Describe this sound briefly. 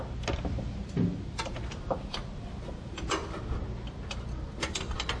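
Hand ratchet wrench on a long socket extension clicking in short, irregular strokes as it turns a bolt of the lower rear engine mount.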